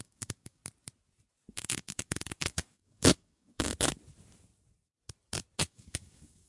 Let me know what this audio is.
Ripping a fabric bedsheet close to the mic.